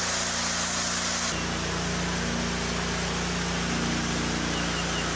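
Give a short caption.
Steady drone of mobile dewatering pumps running, a constant low hum under a hiss.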